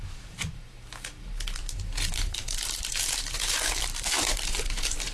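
Plastic-foil wrapper of a trading card pack torn open and crinkling in the hands, loudest about two and a half to four and a half seconds in. Before that, soft clicks of cards being handled.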